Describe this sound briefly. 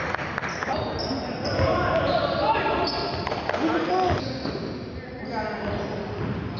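Live basketball game on a hardwood gym court: the ball bouncing and thudding while players call out indistinctly, all echoing in a large hall.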